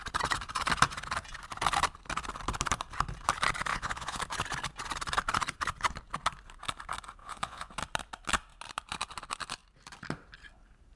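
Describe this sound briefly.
Pink plastic toy knife cutting a yellow toy fruit held together with Velcro on a plastic plate.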